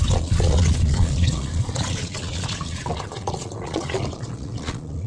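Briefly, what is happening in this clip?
Water trickling from the small tap of a plastic water container into a bowl and a pot, with splashing as greens and rice are rinsed by hand.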